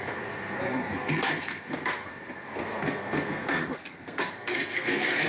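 Metal ladle clanking and scraping against a steel wok as fried rice is stir-fried, with irregular sharp strikes over a steady hiss.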